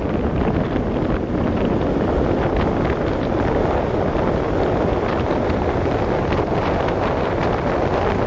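Steady wind rushing over the microphone of a bicycle-mounted camera during a fast downhill run at about 64 km/h.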